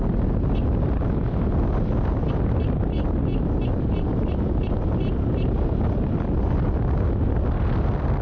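Motorcycle riding at steady speed, its engine running low under heavy wind rush on the microphone. A run of short high chirps, about three a second, comes through for a few seconds midway.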